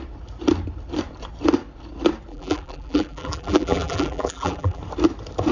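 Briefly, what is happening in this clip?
Mouthful of crushed ice being chewed with the mouth closed.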